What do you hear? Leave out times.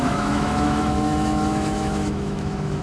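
Dodge Viper's V10 engine under hard track driving: it pulls up through the revs, drops back with each gear change or lift for a corner, and climbs again.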